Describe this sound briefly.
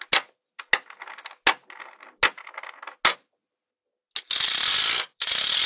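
Small magnetic balls snapping together in sharp single clicks, with light rattling between them.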